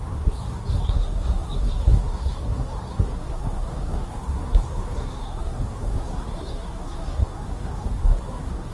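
Outdoor ambience: small birds chirping over a low, irregular rumble.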